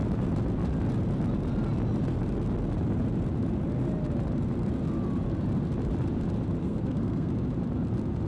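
A Boeing 737-800's CFM56-7B engines at takeoff power during the takeoff roll, heard from inside the cabin as a loud, steady, deep rush of noise.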